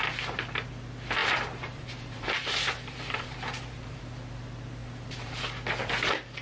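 Sheets of paper rustling as they are handled and turned over, in several short bursts with a longer spell near the end, over a steady low hum.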